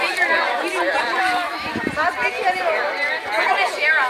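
A group of teenage girls chattering, many voices talking over one another with no single clear speaker.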